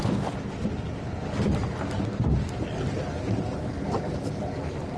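Boat outboard engines running steadily at low speed, with wind on the microphone. Two dull thumps come about two seconds in.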